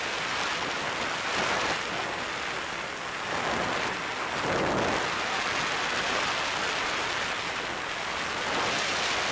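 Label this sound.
wind noise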